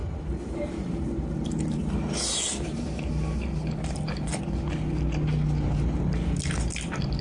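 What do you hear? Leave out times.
Close-miked chewing of hard-boiled chicken eggs.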